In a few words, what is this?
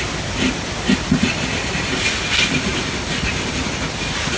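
pencil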